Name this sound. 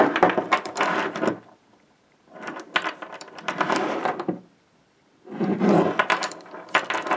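leg irons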